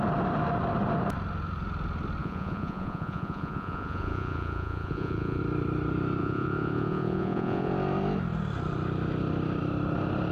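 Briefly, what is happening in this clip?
Honda Wave's single-cylinder four-stroke engine running at road speed, heard from the saddle with wind rush over the microphone.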